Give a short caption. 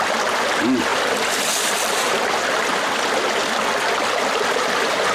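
Steady rushing of a small creek's flowing water.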